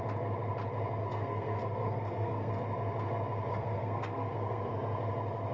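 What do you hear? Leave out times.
Fishing boat's engine running steadily under way, a constant drone with a strong low hum, with water rushing along the hull.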